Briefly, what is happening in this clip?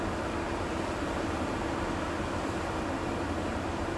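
Diesel freight locomotives approaching, a GE C40-8 in the lead.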